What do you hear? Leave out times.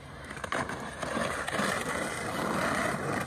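Skateboard wheels rolling steadily over asphalt.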